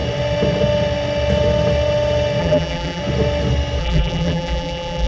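Electric potter's wheel running with a steady, low hum.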